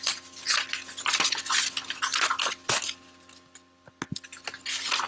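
Paper rustling and crinkling in irregular bursts as paper pattern pieces and a manila folder are handled, with a quieter gap and a couple of sharp light clicks about four seconds in.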